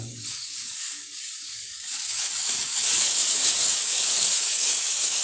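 Thin plastic bag of flour rustling and crinkling as it is handled and shaken out over a bowl, louder in the middle.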